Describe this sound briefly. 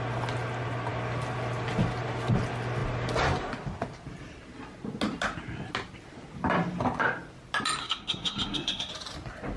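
A metal fork scraping and tapping as ramen noodles are spread over tortillas on a wooden cutting board, with scattered clinks and knocks of utensils and containers.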